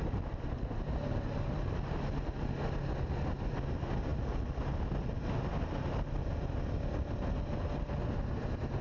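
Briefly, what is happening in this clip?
KTM 690 SMC R supermoto's single-cylinder engine running at a fairly steady road speed, heard onboard under heavy wind rush on the microphone.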